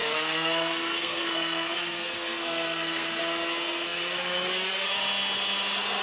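Modified Sachs 503 two-stroke moped engine with a 65 cc Polini kit, pulling hard on a roller dyno. Its pitch climbs slowly under load, and it cuts back near the end.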